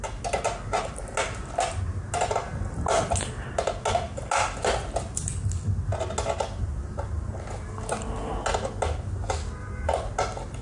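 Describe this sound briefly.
Metal multitool bracelet driving a small screw back into a sheet-metal box with its Phillips screwdriver bit: irregular light metallic clicks and ticks as the links rattle and the bit turns in the screw head, a few sharper clicks among them.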